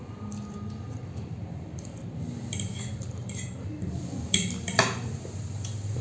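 Metal fork and spoon clinking and scraping against a plate of noodles: a few sharp clinks in the second half, the loudest a little before four and a half seconds in.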